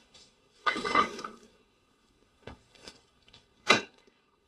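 Chopped vegetables tipped off a ceramic plate into a slow cooker's pot: a loud clatter with a ringing clink of plate against pot about half a second in, a few light knocks, then one sharp knock about three and a half seconds in.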